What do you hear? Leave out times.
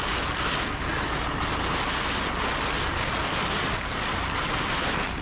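Tractor engine running steadily at idle while granular kieserite fertilizer pours from a big bag into a spreader hopper, with crackling and rustling from the bag's plastic liner.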